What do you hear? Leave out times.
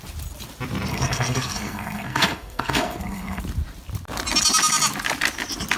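Zwartbles sheep and lambs bleating: several separate quavering calls.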